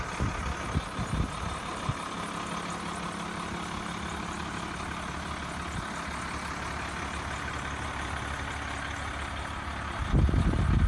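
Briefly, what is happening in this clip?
Fire truck's diesel engine idling steadily.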